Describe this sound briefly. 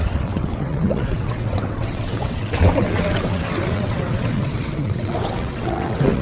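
Wind on the microphone over steady sea-water noise around a raft of California sea lions swimming at a pier's pilings, with a few faint short calls now and then.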